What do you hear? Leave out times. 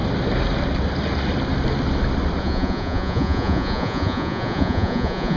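Steady wind buffeting the microphone and water washing along the hull of a Sunfish sailboat under sail.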